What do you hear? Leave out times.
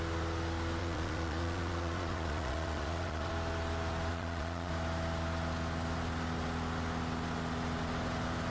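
Cessna 152's four-cylinder Lycoming engine and propeller droning steadily at high power, heard inside the cockpit.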